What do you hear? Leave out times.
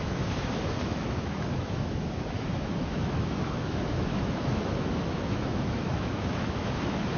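Heavy surf breaking right at the shoreline, a continuous rushing wash that swells and eases as each wave crashes and runs up the sand.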